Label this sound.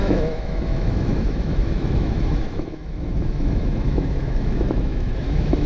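motorcycle engine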